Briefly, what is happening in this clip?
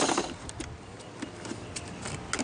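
Cordless drill running as it bores into the scooter's plastic front panel.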